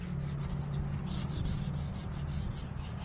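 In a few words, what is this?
sandpaper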